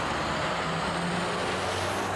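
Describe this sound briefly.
Road traffic passing close by: diesel lorries and cars, with engine sound and tyre noise on the road.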